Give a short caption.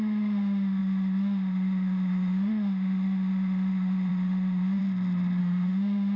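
Two-stroke .18 nitro glow engine of an HSP Warhead 1/10 buggy running loud and close.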